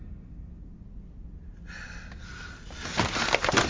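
Low room hum, then a man gasping and struggling, with a run of sharp knocks and rattles from about three seconds in.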